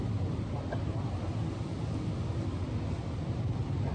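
Steady low rumbling background noise, with a faint click about a second in.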